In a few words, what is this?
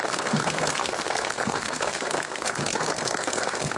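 applause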